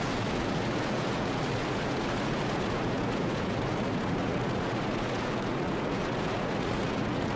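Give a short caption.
Loud, steady rush of air buffeting the microphone of a camera mounted on a hang glider's wing in flight, with no engine or other pitched sound.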